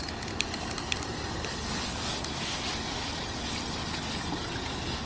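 Steady low rumble with faint, scattered light clicks: handling noise of a float rod and spinning reel while a hooked fish is played in.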